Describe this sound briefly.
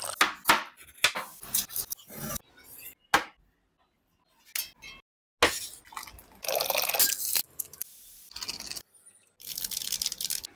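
Kitchen cooking sounds, clinks of dishes and utensils among them, in short bursts that start and stop abruptly with silent gaps between.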